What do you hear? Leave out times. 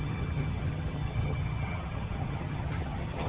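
Moscow metro 81-775/776/777 (Moskva-2020) train standing at a station: a steady low rumble and hum of the train's equipment.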